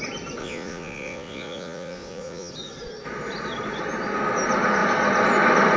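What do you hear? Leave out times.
Dubbed-in railway ambience recording: a steady background rush with frequent birdsong chirps.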